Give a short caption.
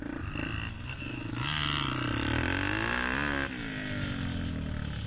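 Dirt bike engine heard from on board while riding, its pitch climbing and dropping again and again as the throttle is opened and closed.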